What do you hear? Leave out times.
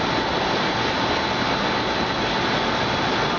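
Industrial exhaust blower pushing oil smoke through the electrostatic precipitator's duct: a steady rushing of air with a steady whine over it.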